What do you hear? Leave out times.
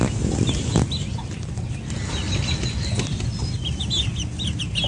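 Young chickens, about seven weeks old, calling with short high peeps while foraging.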